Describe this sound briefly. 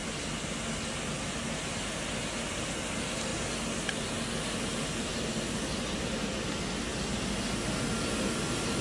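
Machinery in a flour mill plant running: a steady whooshing hum with a few faint held tones.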